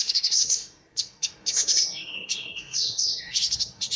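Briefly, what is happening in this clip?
Caged male sunbird singing loudly in repeated bursts of rapid, high trills, with short falling whistled notes between them and brief pauses.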